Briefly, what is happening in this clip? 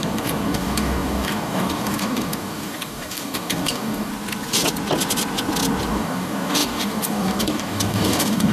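Chicken wire being handled and worked with pliers: scattered sharp metallic clicks and rattles of the wire mesh over a low steady hum.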